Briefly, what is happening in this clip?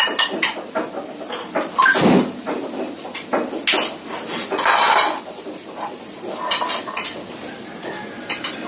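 Metal spoons clinking and scraping against ceramic plates and glass bowls as rice and side dishes are served and eaten: irregular light clinks, with a few sharper ones.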